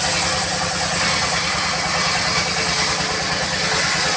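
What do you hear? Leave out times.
Old diesel engine running steadily, driving a circular saw blade that is cutting lengthwise through logs for most of the time.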